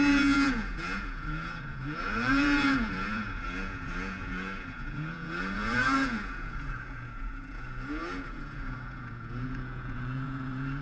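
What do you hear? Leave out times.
2015 Arctic Cat snowmobile with a Starting Line Products stage 3 kit, its engine holding a steady high note.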